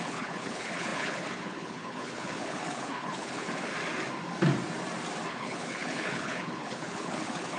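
Direct-to-garment textile printer running: a steady mechanical whir that rises and falls every couple of seconds as the shirt platen and print carriage move, with one short low thump about four seconds in.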